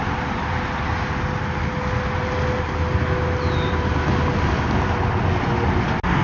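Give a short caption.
Jet airliner engines: a steady rushing noise that grows slowly louder.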